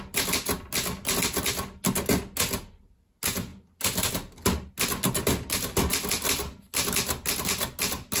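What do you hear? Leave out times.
Typewriter keys striking the paper in fast runs of sharp clicks, broken by short pauses between words.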